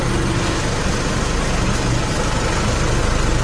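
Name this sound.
diesel engine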